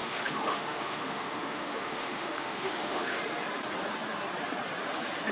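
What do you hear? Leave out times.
Steady, high-pitched drone of insects.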